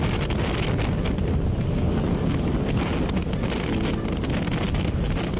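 Heavy wind buffeting on the microphone of a camera riding on a moving motorcycle, with the bike's running and road noise underneath.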